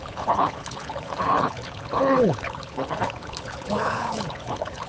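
Wet squelching and sloshing as hands pull and squeeze the soft flesh of a large freshwater pearl mussel in its open shell. Short voice-like tones come in twice, one falling in pitch a little after two seconds and one held steady near four seconds.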